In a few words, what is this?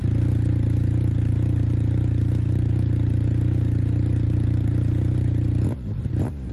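motorcycle exhaust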